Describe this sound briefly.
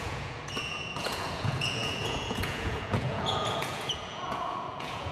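Badminton rally: sharp strikes of rackets on the shuttlecock and players' footfalls, with frequent short high squeaks of court shoes on the wooden floor, echoing in a large hall.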